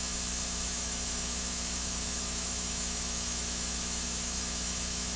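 Steady hiss with a low electrical hum underneath, unchanging and with no other sound: the bare noise floor of an analog home-video transfer with no recorded sound.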